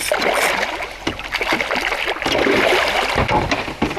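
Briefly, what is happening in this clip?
Hooked fish thrashing at the surface beside a boat, splashing water in irregular bursts, with water sloshing against the hull and a few sharp knocks.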